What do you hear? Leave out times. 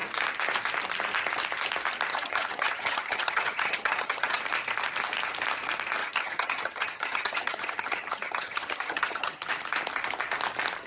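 An audience applauding.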